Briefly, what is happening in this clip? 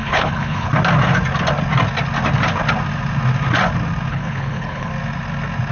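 JCB 3DX backhoe loader's diesel engine running steadily while its backhoe bucket digs out stones, with sharp knocks and clatters of the bucket and rocks at irregular moments throughout.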